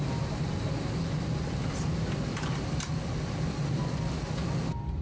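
Steady low rumble and hiss of an Airbus A320-200 cabin with the engines running, with a few faint clicks.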